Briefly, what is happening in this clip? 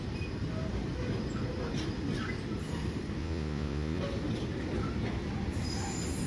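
A train running along the rails with a steady rumble of wheels, many sharp clicks as the wheels cross rail joints, and short wheel squeals scattered through it.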